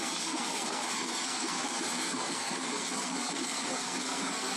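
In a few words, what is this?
boat motor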